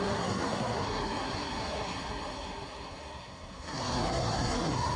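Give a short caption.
Surf washing onto a sandy beach.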